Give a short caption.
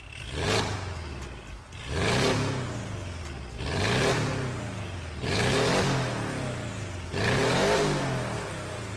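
Porsche 718 Cayman GTS 2.5's turbocharged flat-four free-revving while parked, through an iPE valved exhaust with its valves open: about a dozen quick rev blips, each climbing and dropping back, in two runs with a short pause between.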